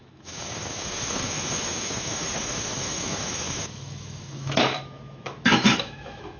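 Pressure cooker venting steam: a loud, steady hiss for about three seconds that cuts off sharply, with the pressure being released through the vent under the weight. Then come a few metal clanks as the cooker's lid is handled.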